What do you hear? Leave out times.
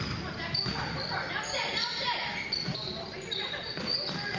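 Basketball game in a gymnasium: a ball bouncing on the hardwood court under steady, indistinct shouting from players and spectators, with the echo of a large hall.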